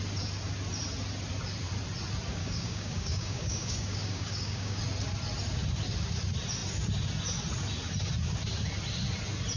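A bird calling over and over in short high chirps, about two a second, over a steady outdoor background hiss. Low rumbling bursts come in during the second half and are the loudest part.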